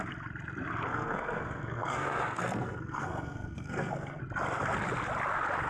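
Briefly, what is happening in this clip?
Wind and sea noise around a small outrigger boat, with irregular splashing as a handline is hauled in and a hooked fish splashes at the surface.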